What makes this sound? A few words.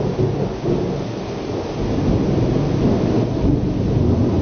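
thunderstorm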